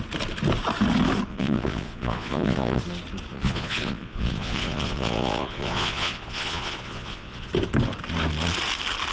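Clear plastic bag crinkling and rustling against cardboard as a wrapped part is handled and pulled out of a box, with short crackles throughout.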